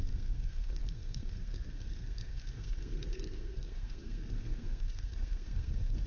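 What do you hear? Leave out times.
Muffled underwater rumble of moving water heard through a camera's waterproof housing, with faint scattered clicks.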